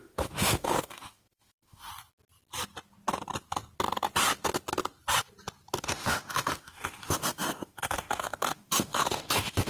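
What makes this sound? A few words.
scissors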